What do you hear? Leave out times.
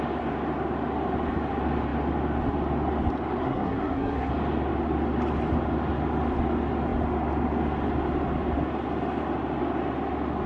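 Steady drone of an inland motor cargo ship's diesel engine running as the ship passes.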